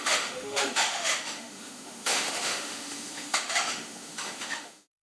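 Plates and cutlery clattering at a kitchen pass, several sharp knocks over a steady frying sizzle; the sound cuts off suddenly about five seconds in.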